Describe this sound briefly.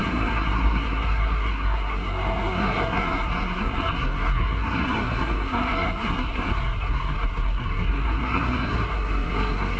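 Bandolero race car's single-cylinder Briggs & Stratton engine running hard on track, heard from inside the cockpit. It makes a steady, loud drone with a whine whose pitch wavers slightly up and down.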